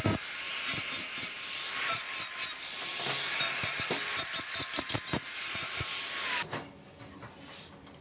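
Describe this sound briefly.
Angle grinder with an abrasive disc grinding the steel frame and handle of an old hacksaw: a steady hissing grind over the motor's whine.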